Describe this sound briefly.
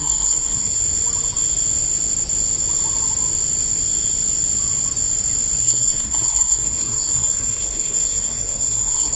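A steady, high-pitched drone of insects.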